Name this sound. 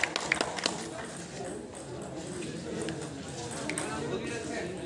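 table tennis ball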